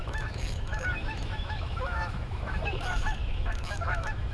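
Geese calling with many short honks, faint and scattered throughout.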